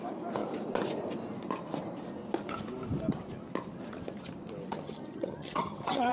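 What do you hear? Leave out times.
Pickleball rally.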